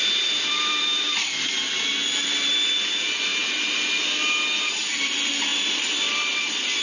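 Sujata 900-watt juicer motor running steadily on its lowest speed setting while juicing watermelon: a continuous whir with a steady high whine.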